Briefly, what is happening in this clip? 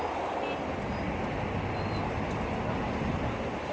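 Road traffic passing outdoors.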